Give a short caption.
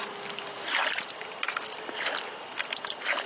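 Wet mud and slush squelching and scraping as hands rub it into a shotgun's rail and magazine tubes, in irregular short strokes.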